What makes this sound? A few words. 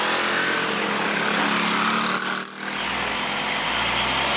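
truck engine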